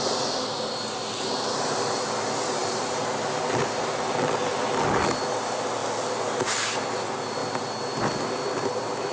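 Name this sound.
vacuum cleaner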